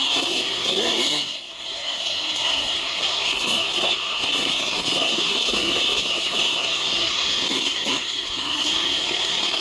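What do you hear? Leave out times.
Suzuki RM250 two-stroke dirt bike engine revving up and falling back again and again while riding a trail.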